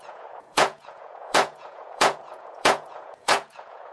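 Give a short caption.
Ruger SR22 .22 LR pistol: two metallic clicks as the slide is worked.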